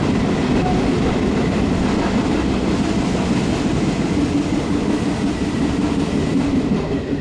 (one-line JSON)
{"title": "Riomaggiore, train tunel towards Corniglia - regional train ride", "date": "2014-05-16 18:26:00", "description": "recording out of the open window of a train ride between Riomaggiore and Corniglia. the volume of the clatter changes rapidly as the walls of the tunnel come closer and farther away from the train.", "latitude": "44.11", "longitude": "9.73", "altitude": "106", "timezone": "Europe/Rome"}